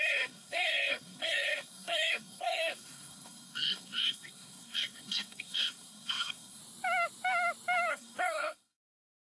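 Raccoon calling: runs of short, wavering, quavering calls, about two to three a second, with a few higher, sharper squeals in the middle.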